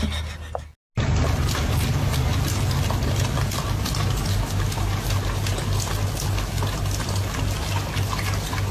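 Two dogs licking an ice cream cone: faint, wet, irregular licking clicks over a low hum, after a brief dropout about half a second in.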